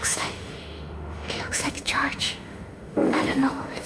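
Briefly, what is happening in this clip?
Whispered speech, close to the microphone, in four short bursts over a faint room hiss.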